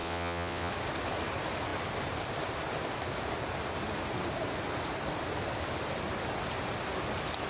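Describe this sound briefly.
Steady rushing noise of water.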